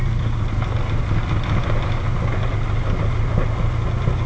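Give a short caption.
1931 Ford Model A-based speedster's four-cylinder engine running steadily as the car drives slowly, heard from on board: an even low rumble with fast, regular pulsing.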